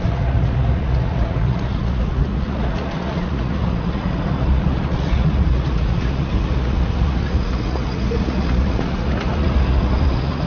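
Steady street noise heard while riding a bicycle: a low rumble of wind and road noise, with passing traffic.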